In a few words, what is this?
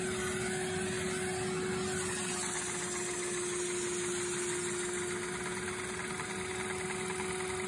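shop vacuum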